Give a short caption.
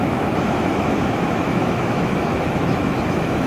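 Ocean surf, a steady low rushing noise.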